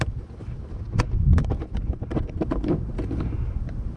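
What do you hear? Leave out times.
Hand snips cutting stiff plastic: sharp clicks and snaps at irregular intervals, mixed with the rustle and dull knocks of the plastic panel being handled.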